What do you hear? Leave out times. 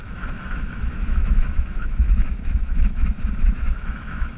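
Wind buffeting a GoPro's microphone during a mountain-bike descent on a rocky dirt trail.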